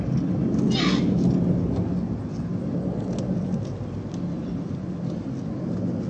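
Steady low outdoor rumble, with one short harsh bird call falling in pitch about half a second in.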